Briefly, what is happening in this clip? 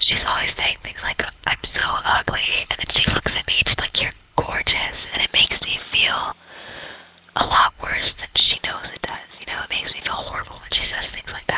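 A person whispering in short phrases with brief pauses between them.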